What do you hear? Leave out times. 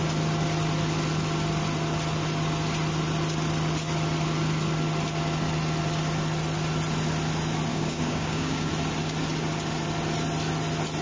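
Concrete mixer truck running steadily while it discharges concrete down its chute, a constant hum that holds one pitch without change.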